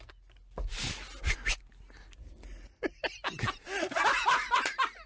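People laughing: a breathy burst about half a second in, then a louder bout of laughter from about three and a half seconds in.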